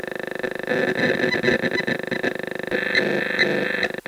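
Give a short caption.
Radio-frequency meter's audio output giving a loud screeching, crackling buzz that pulses raggedly as a nearby cell phone connects to the cell tower. The sound goes with the meter's highest, severe-danger reading.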